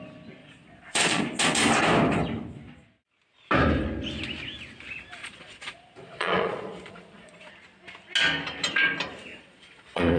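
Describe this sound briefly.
Steel hand tools and bolts knocking and clanking on a steel tractor hitch frame while a PTO drive shaft is being coupled.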